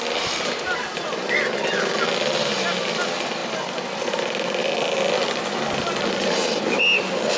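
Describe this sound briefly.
Several motoball motorcycle engines idling and blipping at low speed.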